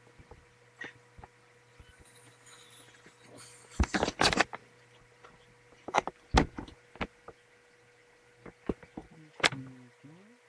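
Scattered knocks and clicks over a low steady hum, with a cluster of knocks about four seconds in and a brief sliding tone near the end.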